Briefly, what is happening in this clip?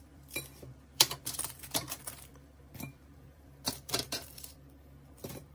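Kitchen tongs clicking and tapping against an air fryer's metal basket and crisp toasted garlic bread slices as the slices are lifted out one by one; a series of irregular clicks.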